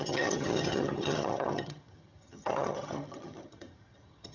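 Pieces of 3×3 cm square hollow steel tube being slid and set down on a wooden workbench: metal scraping and clinking for about two seconds, then a single sharp knock a little past halfway that rings briefly.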